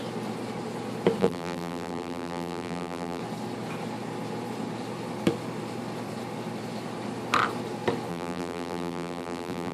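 Washing machine running with a steady hum, over which plastic baby bottles knock sharply on a kitchen counter as they are handled and set down: two close together early, one mid-way, and a louder pair about seven and a half seconds in.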